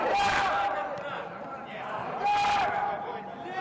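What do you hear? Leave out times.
Footballers' voices shouting and calling to one another during play, several at once, inside a large air-supported dome.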